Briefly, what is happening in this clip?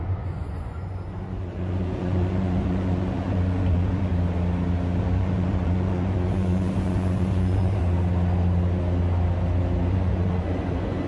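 São Paulo Metro trains at a station platform, with a steady electric hum from the trains.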